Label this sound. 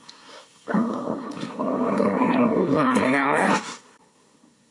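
buzzing noise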